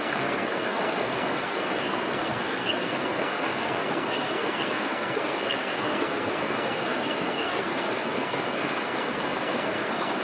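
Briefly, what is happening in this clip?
Fast-flowing creek rushing over rocks in rapids: a steady, even rush of water. Short high pinging calls of bell miners (bellbirds) sound faintly through it now and then.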